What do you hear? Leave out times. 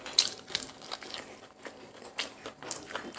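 Close-up eating sounds: hands tearing apart crumb-coated whole chicken from a chicken biryani, and open-mouthed chewing, in irregular wet clicks and rustles.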